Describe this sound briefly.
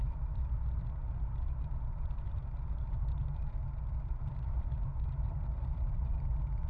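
Wind buffeting the microphone of a camera riding on a motorcycle at road speed, a heavy steady rumble, over the motorcycle's engine droning at an even pitch.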